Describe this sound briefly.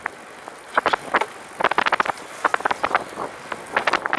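Riding noise from a recumbent trike rolling along a paved path.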